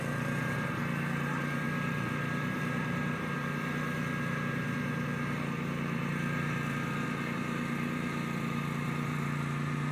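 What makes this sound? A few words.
lawn mower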